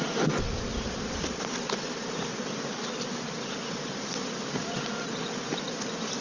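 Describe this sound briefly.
Many honey bees buzzing in the air around the hives, a steady hum. The beekeeper takes this heavy flight traffic for peak-season foraging rather than robbing.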